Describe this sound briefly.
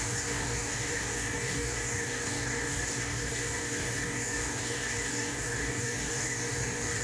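Terrarium waterfall running: a steady trickle and splash of water with a low, steady hum under it from the circulating pump.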